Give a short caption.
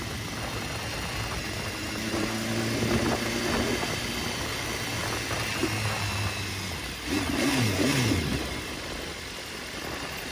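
Sport motorcycle engine heard from the saddle, revs rising and falling as it rides slowly.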